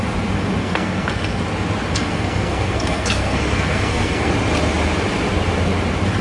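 Steady low rumble of motor vehicles, with a few light metallic clicks as gearbox shafts are set into an open motorcycle crankcase.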